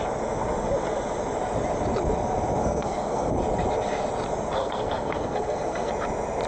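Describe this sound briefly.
Wheeled farm tractors pulling harrows across a field: a steady, noisy engine drone with scattered faint clicks, heard from outside the cab.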